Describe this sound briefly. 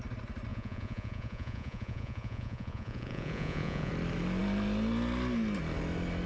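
Honda CRF300L single-cylinder dual-sport motorcycle engine running under way.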